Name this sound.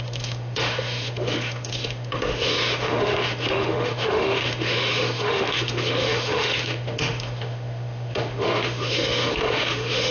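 spoon stirring pot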